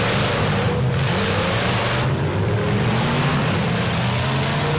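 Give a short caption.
Several derby trucks' engines revving hard together, their pitch rising and falling over and over as they accelerate and back off.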